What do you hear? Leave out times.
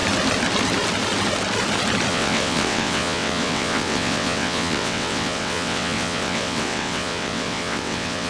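Steady hiss with a faint low hum, slowly fading.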